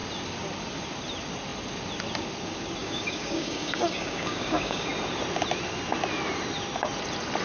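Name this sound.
ambience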